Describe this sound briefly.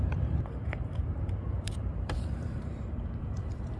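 Steady low outdoor rumble, with a few faint small clicks.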